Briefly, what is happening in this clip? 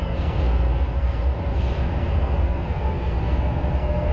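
Tokyo Metro Marunouchi Line subway train running through a tunnel, heard from inside the front car: a steady, loud rumble of wheels on rail.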